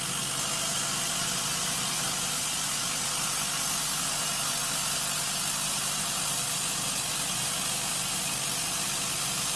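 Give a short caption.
Steady, even hum and hiss of a 100 W CO2 laser cutting machine running as it slowly cuts through 10 mm acrylic.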